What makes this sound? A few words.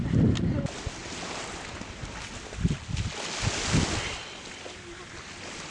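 waves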